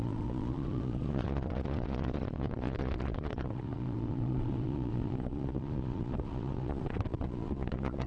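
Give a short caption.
A motorboat's outboard engine running steadily at speed, with wind buffeting the microphone.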